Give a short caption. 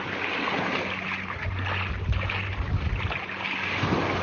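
Small waves washing onto a sandy beach, with wind across the microphone.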